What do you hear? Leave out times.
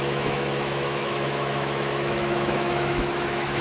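A small electric motor humming steadily with a faint hiss, holding several fixed tones.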